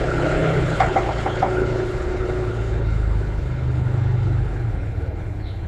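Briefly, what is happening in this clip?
Low, steady background rumble.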